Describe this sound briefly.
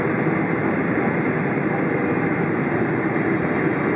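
Steady jet engine and airflow noise of a Boeing 777-300, heard inside the cabin beside the wing on its approach.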